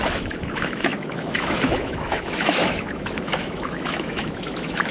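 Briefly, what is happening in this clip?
Sea water splashing and lapping against the bow of a Fenn Bluefin-S surfski as it is paddled through light chop, with wind on the microphone.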